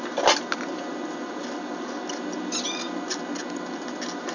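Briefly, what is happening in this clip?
Kitchen sounds from several cut-together clips.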